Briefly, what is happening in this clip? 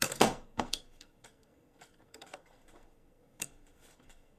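Small screws and RC car parts handled on a work mat: scattered light clicks and taps.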